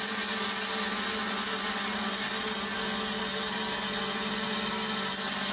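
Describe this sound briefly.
MIG/MAG welding arc on an automatic CNC ring-seam welding machine, running steadily as the torch welds the outer seam of a pipe flange, with a steady hum underneath.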